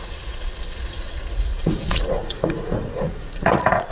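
Heavy cream cooking in a pot of sautéed vegetables and flour, stirred with a wooden spoon. The spoon knocks against the pot several times in the second half.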